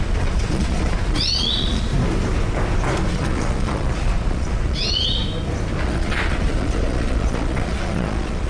Soundscapes > Urban
250725 09h17 Albi Cloître Saint Salvy OKM1
Subject : Cloître Saint Salvy ambience, facing north. Date YMD : 2025 July 25 Location : Albi 81000 Tarn Occitanie France. Soundman OKM1 Binaural in ear microphones. Weather : Light grey sky (with small pockets of light). A few breezes About 16°c Processing : Trimmed and normalised in Audacity.